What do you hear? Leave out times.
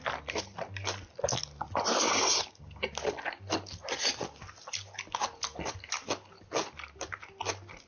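Close-miked eating: chewing and crunching of spicy sea snail salad with raw shredded vegetables, in many quick small crunches.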